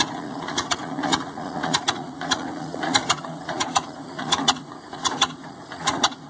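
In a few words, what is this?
tractor engine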